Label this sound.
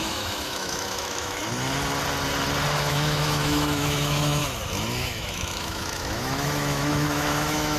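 small engine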